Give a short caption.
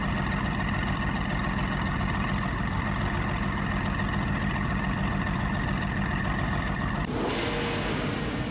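Mercedes-AMG GT S's twin-turbo V8 idling steadily through an aftermarket Per4mance exhaust.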